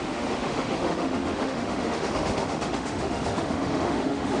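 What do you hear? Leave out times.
Autorack freight cars rolling past at speed: a steady rumble and rattle of steel wheels on rail, with scattered sharp clicks of wheels over the track.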